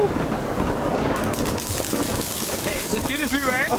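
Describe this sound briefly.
Consumer fireworks going off in a box on a lawn.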